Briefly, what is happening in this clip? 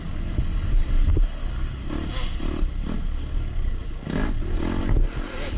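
A KTM 250 SX dirt bike's two-stroke engine under race load, revving up through repeated rising runs and dropping back, with frequent sharp knocks and rattles from the bike over rough ground.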